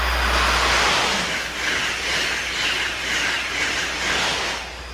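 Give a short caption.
Amtrak Acela Express high-speed trainset passing at speed.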